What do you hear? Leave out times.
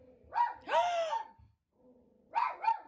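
Nine-month-old Bernese mountain dog barking in three quick bunches of two or three barks.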